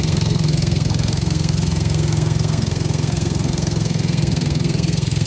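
Engine of a motorized outrigger boat (banca) running steadily at cruising speed as the boat moves along the river.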